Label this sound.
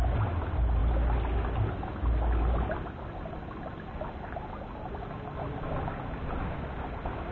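wind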